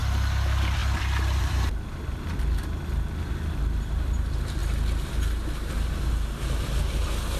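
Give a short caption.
Jeep Willys replica's engine running as it drives through a shallow stream.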